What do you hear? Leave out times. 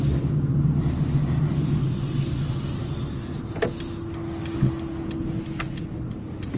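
Inside the cabin of a Mercedes EQB 350 4MATIC electric SUV driving at low speed.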